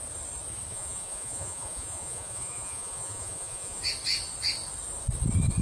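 Outdoor ambience: a steady high insect drone, with three short bird chirps about four seconds in, then loud low rumbling bursts near the end.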